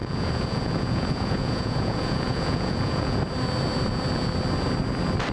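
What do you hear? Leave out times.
RC airplane's motor and propeller running steadily in flight, heard from a camera on board: a thin high whine over rushing air.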